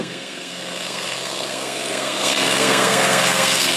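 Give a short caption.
Twin-engine piston propeller plane on its takeoff roll at full power.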